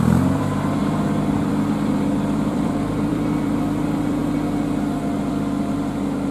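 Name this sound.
bale wrapper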